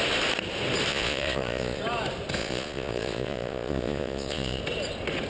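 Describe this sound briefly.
Skateboards rolling on a mini ramp, with repeated knocks and clacks of board pops, landings and coping hits, over indistinct voices of onlookers.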